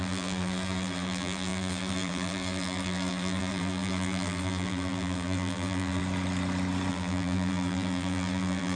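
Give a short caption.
Antique Oliver tractor engine working hard at steady revs as it pulls a weight-transfer sled: a steady low engine drone that grows gradually louder as the tractor comes closer.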